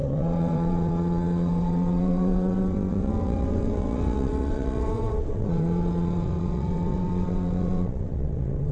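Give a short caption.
Mazda Miata race car's four-cylinder engine at high revs through a hot lap, heard from inside the stripped cabin. Its pitch drops and climbs back several times across the lap.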